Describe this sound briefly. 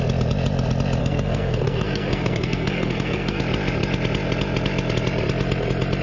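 A two-stroke chainsaw engine runs steadily, its exhaust piped into a rat burrow to smoke the rats out. The engine pitch sags and recovers a few times.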